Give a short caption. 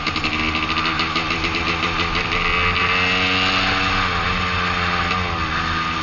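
Yamaha YZ250 two-stroke dirtbike engine running while being ridden, its pitch rising and falling with the throttle.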